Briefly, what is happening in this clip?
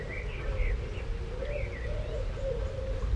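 Small birds chirping.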